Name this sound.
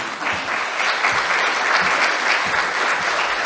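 applause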